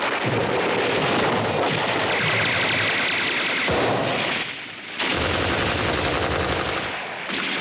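Heavy machine-gun fire in long rapid bursts, with a short break about five seconds in.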